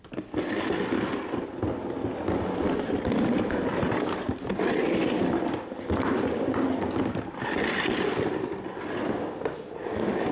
Sound effects > Objects / House appliances
250726 - Vacuum cleaner - Philips PowerPro 7000 series - Vacuum cleaner Rolling on tiled floor
7000, cleaner, Hypercardioid, MKE-600, MKE600, Powerpro, Sennheiser, Shotgun-mic, Tascam, Vacum, vacuum, vacuum-cleaner